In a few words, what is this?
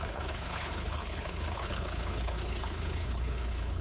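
car engine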